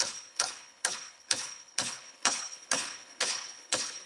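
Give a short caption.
Hammer driving nails into wooden fence poles.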